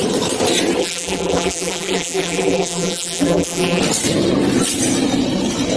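Metal Beyblade spinning tops spinning on a plastic chair seat with a steady rasping hum, clashing into each other with repeated sharp metallic clinks.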